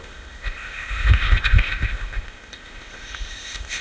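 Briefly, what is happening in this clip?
Skis sliding and scraping over snow, with wind rumbling on the camera's microphone.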